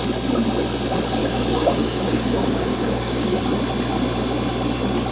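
Aquarium filtration and aeration: a steady crackling bubbling and trickling of water over a constant low electrical hum.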